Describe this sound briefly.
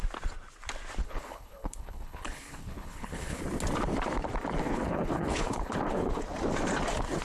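Mountain bike riding fast down a dry dirt trail: tyres rolling over dirt and stones, with frequent knocks and rattles from the bike over bumps, and wind buffeting the microphone.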